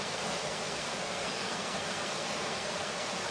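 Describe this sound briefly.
Whitewater rapids rushing steadily over a rocky river ledge: a constant, even roar of water with no breaks.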